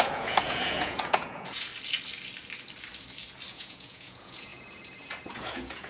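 A plastic lollipop wrapper crinkling and crackling as it is pulled off in the hands, starting about two seconds in after a few sharp clicks.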